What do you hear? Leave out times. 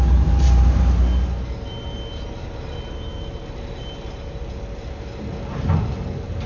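Loud low rumble of wind buffeting the microphone over rough seas.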